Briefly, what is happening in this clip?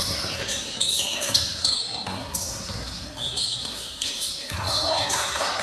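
Basketball dribbled and bouncing on a hard gym court, with sneakers squeaking and indistinct voices of players and spectators, all in a large gym hall.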